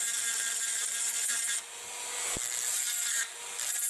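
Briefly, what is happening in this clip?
Dremel rotary tool running steadily, its bit grinding off the small mounting tabs behind the headlights and grilles of a diecast model car body. The grinding comes in repeated short passes as the bit is pressed in and lifted.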